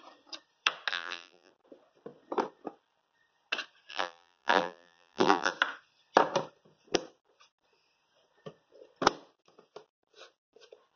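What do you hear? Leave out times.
Plastic jar of dog treats being opened and handled: the screw lid twisted off and the treats rattled and rummaged inside, a run of irregular clattering clicks. A few sharper knocks follow later.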